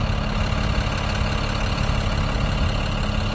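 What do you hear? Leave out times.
Vehicle engine idling steadily, heard from inside the cabin: a constant low rumble with a steady hum that does not change.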